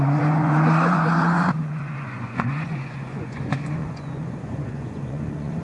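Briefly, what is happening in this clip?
Peugeot 205 GTI 1.9 rally car's four-cylinder engine revving hard on a gravel stage, its pitch climbing.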